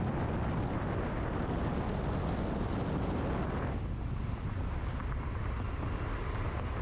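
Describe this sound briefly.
Steady rush of wind on the microphone from a moving car, with the car's tyre and road noise underneath.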